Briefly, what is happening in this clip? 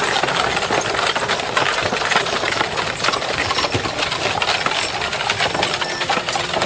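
Horse-drawn wooden hay carts rolling over a gravel track, their spoked wheels crunching and rattling steadily, with the clatter of the carts and harness.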